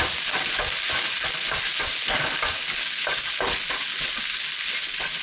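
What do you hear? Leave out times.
Freshly cooked hot rice sizzling in a hot pan of oil with egg and peas while it is stirred, with a steady frying hiss and irregular scrapes and taps of the utensil against the pan.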